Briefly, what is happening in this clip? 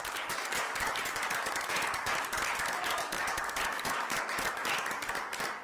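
Applause.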